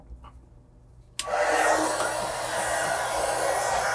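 Handheld electric heat gun switched on with a click about one and a half seconds in, then blowing steadily with an even rush of hot air, heat-shrinking a vinyl sleeve over a crimped wire connection.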